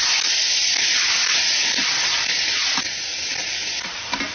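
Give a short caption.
Beef rolls stuffed with jalapeño and cheese sizzling as they brown in hot oil in a frying pan.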